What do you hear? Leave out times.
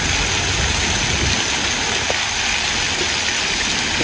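Fountain jets splashing steadily into their basin, a continuous rain-like hiss, with a low rumble of street traffic underneath.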